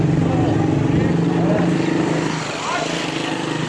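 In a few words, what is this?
engine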